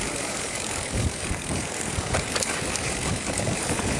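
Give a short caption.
Mountain bike riding down a rocky trail: a rumble of tyres over stones and dirt, with many sharp clicks and rattles from the bike.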